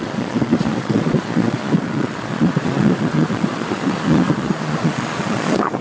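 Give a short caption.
Wind buffeting the microphone of a camera in a moving car, an uneven fluttering rumble over the car's road noise.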